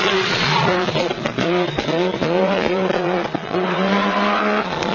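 Rally car engine revving hard through a corner, its pitch climbing and dropping several times as the driver shifts gear and lifts, with a few sharp cracks in the middle. It holds a steady note briefly before the sound changes abruptly near the end.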